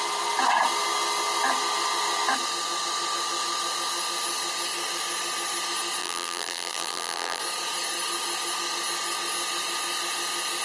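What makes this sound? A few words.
stepper motor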